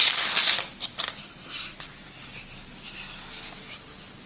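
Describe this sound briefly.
Crinkling and rustling of a thin translucent protective wrap being handled and pulled off a small SSD enclosure.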